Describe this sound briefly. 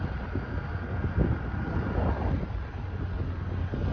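A road vehicle's engine running steadily while driving.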